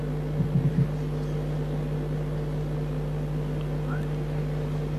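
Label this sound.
hum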